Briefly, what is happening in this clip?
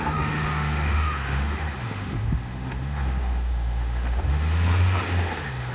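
Saturn S-series sedan's engine held at high revs, its pitch stepping up and down several times as the wheels spin in loose dirt during a burnout.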